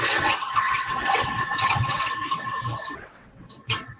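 Water running and splashing as rubber stamps are rinsed of acrylic paint, stopping about three seconds in; a single sharp click near the end.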